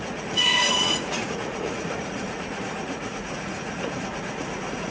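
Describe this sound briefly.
Horizon BQ-440 perfect-binding machine running steadily.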